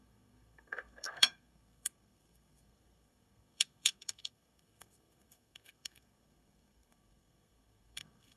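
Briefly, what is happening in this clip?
Sharp plastic clicks and taps from small cosmetic containers being handled, a lip balm tube and a small glass bottle with a plastic cap.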